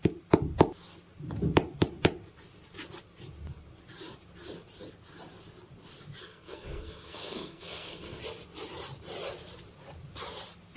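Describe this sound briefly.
White cotton-gloved hands handling a pebbled-leather sneaker: soft rubbing and brushing of glove on leather, with scattered light taps and clicks as the shoe is turned and gripped.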